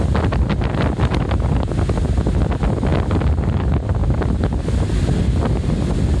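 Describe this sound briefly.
Stormy Baltic Sea surf breaking and washing up the beach in a steady wash of noise, with wind buffeting the microphone in a constant low rumble.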